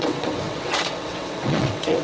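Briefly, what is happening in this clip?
Irregular small clicks and scrapes of a screwdriver and wire against the screw terminals of a garage door opener's wiring panel as a wire is fastened down.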